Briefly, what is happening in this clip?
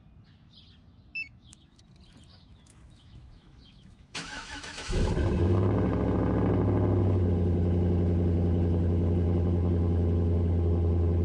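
Remote cold start of a 2013 Chevrolet Silverado V8 with a stage 2 BTR camshaft and cat delete, through a Flowmaster muffler.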